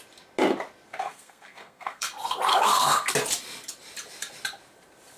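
A man gulps a shot of vegetable oil from a cup, with a sharp knock about half a second in. Then he gags and spits over the sink in a loud, ragged spell around two and a half seconds in, a reaction to the oil's foul taste.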